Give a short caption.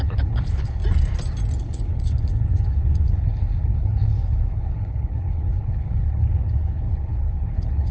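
Car interior road noise on a rough road.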